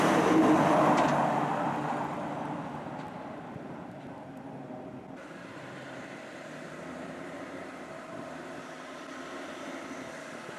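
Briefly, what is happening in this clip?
Fire truck diesel engines on the road.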